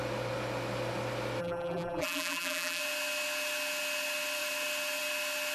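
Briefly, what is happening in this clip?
TIG welding arc run without filler rod.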